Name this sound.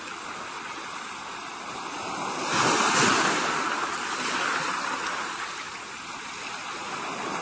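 ocean waves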